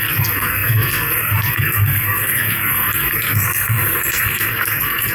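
Sliced okra and onion frying in mustard oil in a kadhai: a steady low sizzle with scattered small crackles.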